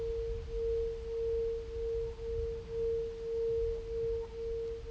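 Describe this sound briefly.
Singing bowl giving a long, steady hum that swells and fades in slow, regular waves, over a low rumble.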